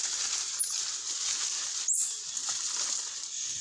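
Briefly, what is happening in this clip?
Forest ambience at dusk: a steady high insect drone throughout, with rustling in the trees.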